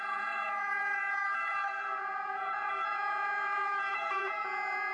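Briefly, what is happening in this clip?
Ambulance sirens from a passing convoy, several sounding at once as layered steady tones.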